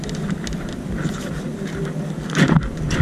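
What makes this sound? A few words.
fishing rod handling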